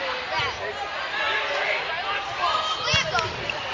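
Indoor volleyball rally on a hardwood court: short high-pitched sneaker squeaks, a burst of them about three seconds in, and a few sharp slaps of the ball. Behind them is the murmur of a crowd in a gym.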